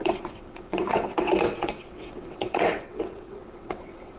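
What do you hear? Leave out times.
Hard plastic clicks and rattles from an Ambiano single-serve pod coffee maker being loaded.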